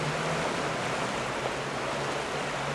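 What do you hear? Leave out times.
The River Stour in flood after heavy rain.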